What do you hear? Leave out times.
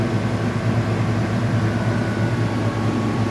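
Steady low machine hum with a hiss over it, room background noise.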